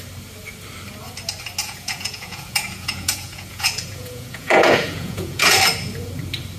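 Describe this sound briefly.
Light clicks and taps of metal engine parts being handled on a GY6 scooter engine's cylinder head.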